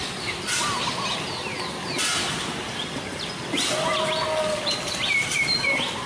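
Short, high chirping animal calls, several in quick runs with the loudest run about five seconds in, over scattered rustling crackles like dry leaves being moved.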